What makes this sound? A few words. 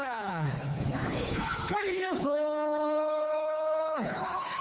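announcer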